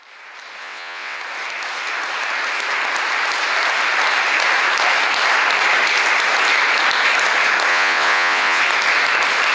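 Audience clapping: the applause builds over the first few seconds, then holds steady.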